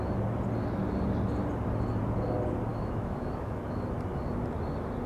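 Distant UTA FrontRunner MP36PH-3C diesel locomotive with its EMD 16-645 prime mover running under power, a steady low engine drone with a hum of held tones.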